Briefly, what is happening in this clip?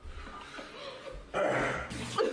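A man gagging and coughing.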